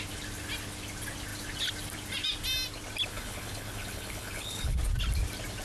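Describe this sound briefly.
Young red canary giving short high chirps.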